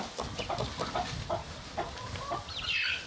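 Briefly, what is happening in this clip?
A flock of free-range indigenous chickens clucking faintly and on and off.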